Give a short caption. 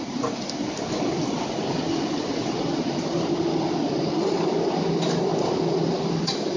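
Steady rumble and rush inside a ship's wheelhouse in a storm: the ship's engine and hull vibration with wind and heavy seas against the bow, and a few faint ticks.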